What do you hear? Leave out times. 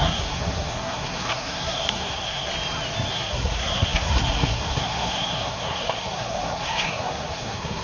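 A flock of gulls calling from the shore.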